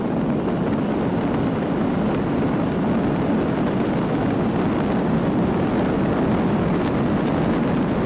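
Car driving on a loose gravel road: a steady rumble of tyre and road noise, with a few faint ticks of stones.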